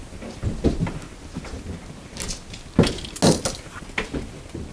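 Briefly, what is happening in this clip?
Scattered light knocks and rustles as a kitten moves about a carpeted cat tree close to the phone.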